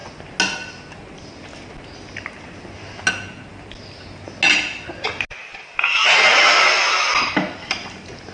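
Metal spoon and hands working on ceramic plates during a meal: a few sharp clinks, then one louder scrape that lasts about a second, about two-thirds of the way through.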